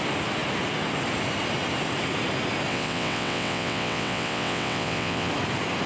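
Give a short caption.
Heavy rain pouring down in a steady, even rushing hiss.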